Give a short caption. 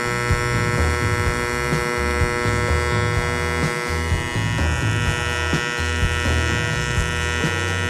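AC TIG welding arc on aluminium tubing, a steady hum with a fixed pitch that holds through the weld.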